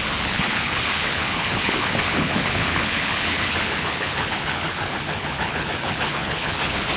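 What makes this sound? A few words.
steam whistle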